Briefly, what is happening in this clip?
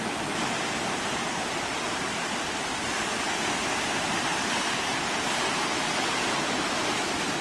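Steady rushing noise of choppy water and waves, even throughout, with a faint steady tone underneath.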